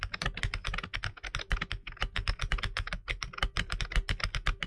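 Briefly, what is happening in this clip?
Fast, continuous typing on an Ajazz AKS068 mechanical keyboard with Ajazz Red linear switches and PBT OEM-profile keycaps: a dense, irregular clatter of key presses with no pauses.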